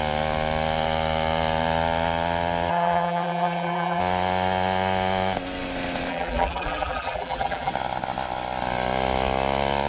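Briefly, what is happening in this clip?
80cc two-stroke motorized-bicycle engine running under way with a buzzing note that climbs in pitch as the bike gathers speed.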